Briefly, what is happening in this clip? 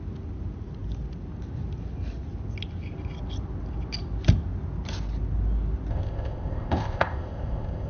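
Sparse sharp clicks and light handling noises of hands fitting a metal-tabbed TO-220 power MOSFET into a charger's circuit board.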